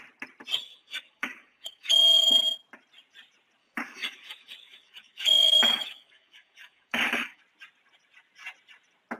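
Chalk writing on a chalkboard: a string of light taps and scrapes from the chalk strokes, with two sharp, high-pitched chalk squeaks, one about two seconds in and one about five and a half seconds in.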